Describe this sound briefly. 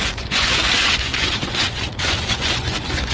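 Aluminium foil crinkling and crumpling as it is folded and pressed tight around a rack of ribs.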